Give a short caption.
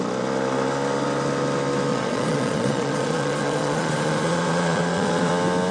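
Small 50cc pit bike engine running under way.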